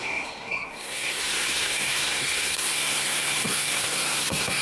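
Chicken, red pepper and corn sizzling in a frying pan, the hiss starting about a second in, with a few clicks of a spoon stirring against the pan. Behind it, a steady high chirp repeats about three times a second.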